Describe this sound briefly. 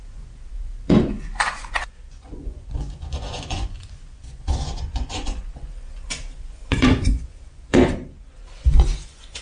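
Scattered knocks, clicks and metallic clinks as a steel knife, metal socket parts and plastic pieces are picked up, fitted together and set down on a workbench, with quiet gaps between.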